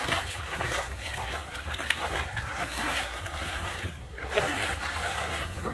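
Wind buffeting the microphone: a steady rushing with a choppy low rumble.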